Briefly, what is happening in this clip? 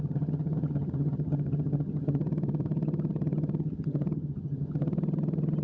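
TopTrail small motorcycle's engine running under way, heard from the handlebars.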